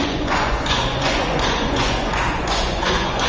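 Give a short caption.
Table tennis balls clicking off bats and tables from play elsewhere in the hall.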